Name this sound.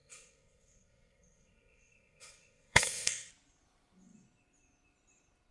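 air rifle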